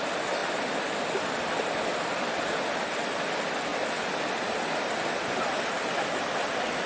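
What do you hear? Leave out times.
Fast, muddy river water rushing steadily over shallow rapids.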